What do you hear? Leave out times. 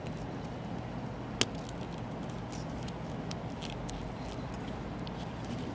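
Leather lace being handled and wrapped around a PVC pipe bow's handle: faint scrapes and a few sharp clicks over a steady low hum.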